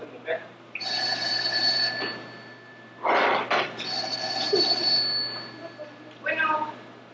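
Telephone ringing twice, each ring about a second and a half long. A short loud burst of noise comes just before the second ring.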